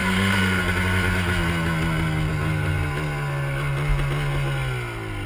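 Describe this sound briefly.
Sport ATV engine running steadily at low revs.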